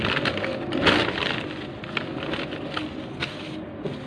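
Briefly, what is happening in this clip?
Brown paper takeout bag and plastic food bags rustling and crinkling as hands open them and lift out the food, in irregular crackles with louder bursts now and then.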